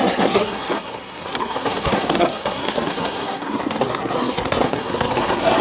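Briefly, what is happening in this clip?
Mountain bike tyres rolling fast over a dry, loose, dusty dirt trail, crunching and skittering over grit and small stones.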